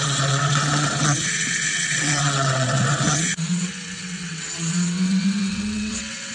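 Jeweller's motorised rotary handpiece spinning a small burr against a silver ring: a steady motor whine that shifts in pitch as the speed changes. About three and a half seconds in it drops in level, then rises slowly in pitch.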